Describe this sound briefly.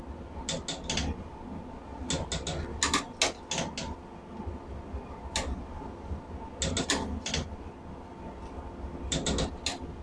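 Steel plant machinery around a molten-steel ladle: a steady low industrial rumble with a faint steady whine, broken by irregular sharp metallic clicks and knocks, some in quick clusters.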